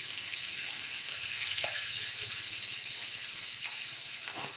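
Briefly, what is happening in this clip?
Diced onions and tomatoes sizzling in hot oil in a nonstick frying pan, a steady hiss, while a spatula stirs them and scrapes the pan now and then.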